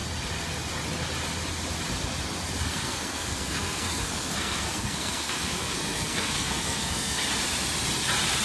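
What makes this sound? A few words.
steam locomotive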